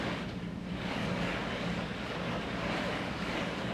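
Hurricane wind and rain buffeting a closed window, heard from inside the room, the noise rising and falling in gusts over a steady low hum.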